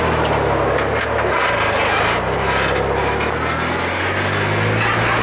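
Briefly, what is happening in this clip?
Jeep Wrangler JK's engine running under load as it crawls over rock.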